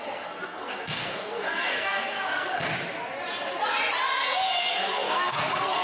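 Volleyball struck by hand, echoing in a gym: a serve about a second in, then a second hit about three seconds in and a third near the end. Crowd chatter runs underneath and swells into shouting from about four seconds on.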